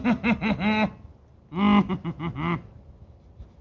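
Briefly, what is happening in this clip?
A man laughing in two bursts of rhythmic ha-ha pulses.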